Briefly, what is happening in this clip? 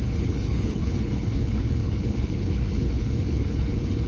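Steady cabin noise of a Boeing 737-700 airliner in flight: the rumble of airflow and the CFM56-7B engines, with a steady low hum and a higher steady tone running through it.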